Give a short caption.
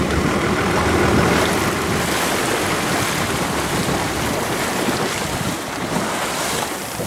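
Wind buffeting the microphone over the rush of water around a boat under way on choppy sea, a steady loud noise.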